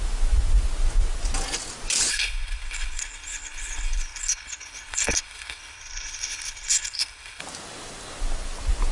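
A couple of sharp wooden knocks about one and a half seconds in, from spruce logs being handled and set in place, then a small bird singing a high, faint trill for several seconds.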